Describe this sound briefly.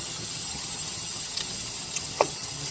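Cutlets sizzling as they shallow-fry in hot oil in a pan.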